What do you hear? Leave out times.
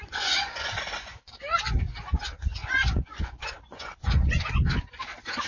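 Knocks, rattles and wind rumble from a phone microphone moving with a playground swing, with faint voices and breathing.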